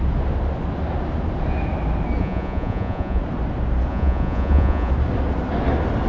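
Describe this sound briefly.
Downtown street ambience: a steady low rumble of traffic, with a few faint, brief high-pitched tones.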